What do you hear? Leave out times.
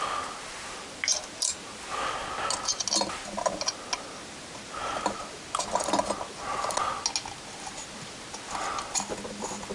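Light irregular clicks, taps and short scrapes of small wooden and metal parts being handled and fitted together by hand on a workbench. The parts are an iron's turned oak handle and its painted metal handle bracket.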